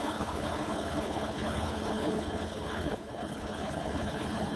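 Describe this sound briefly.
Faun Rotopress garbage truck standing and running, its engine and continuously spinning drum making a steady mechanical drone.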